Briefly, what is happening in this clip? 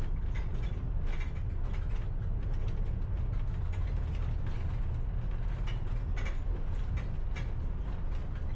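A bus under way: a steady low drone of engine and road noise, with the body and fittings rattling and creaking. The rattles come in heavier spells a few times.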